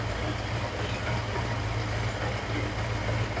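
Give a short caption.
Truck engine on a Holley Sniper EFI throttle body idling steadily, its idle settling after an idle air control adjustment, with the IAC holding around 3 to 5%.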